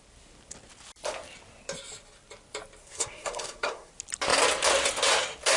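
Handling noise as LED backlight strips and tools are picked up and moved on a workbench: scattered small clicks and rustles, busier and louder in a dense stretch of rustling and clatter near the end.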